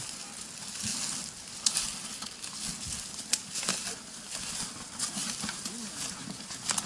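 Footsteps through dry leaf litter and twigs on a forest floor: steady rustling with a few sharp snaps of twigs.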